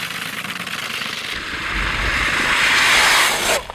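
E-bike hub-motor wheel with a worn, spiked timing-belt tread spinning on ice, making a rapid, loud clattering rattle. It grows louder and stops abruptly just before the end as the sled spins out.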